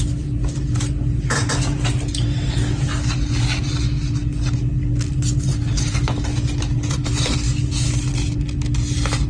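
Paper scraps rustling and crinkling as they are handled and sorted by hand, with scattered light taps, over a steady low hum.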